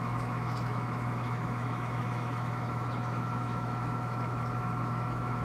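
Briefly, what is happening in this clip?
Steady low electrical hum of reef-aquarium pumps with a faint, even hiss of circulating water and a couple of thin steady tones above it.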